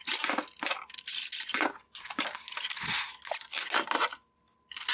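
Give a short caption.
Screwdriver backing T10 Torx screws out of a plastic LED daytime running light housing. Repeated short scratchy bursts of metal and plastic scraping and rattling, with brief pauses between.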